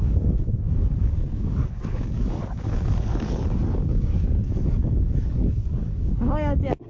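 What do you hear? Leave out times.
Wind buffeting an action camera's microphone: a steady low rumble, with voices talking in a few short stretches over it.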